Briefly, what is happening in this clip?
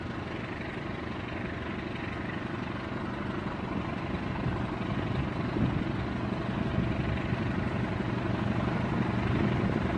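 Diesel engine of a CC 201 diesel-electric locomotive running steadily as it approaches hauling a train. Its drone grows gradually louder throughout.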